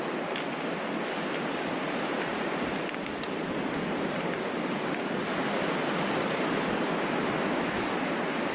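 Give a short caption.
Steady rushing outdoor noise, even and without any tone, with a few faint ticks.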